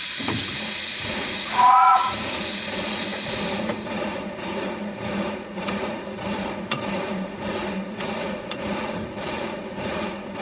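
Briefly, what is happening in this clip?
Steam hissing from the open cylinder cocks of a 1935 Orenstein & Koppel 0-4-0 narrow-gauge steam locomotive.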